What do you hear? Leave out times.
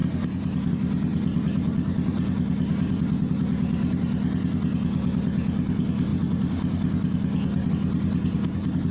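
Yamaha FZ-series motorcycle's single-cylinder engine idling steadily through an aftermarket slip-on exhaust with its silencer insert removed.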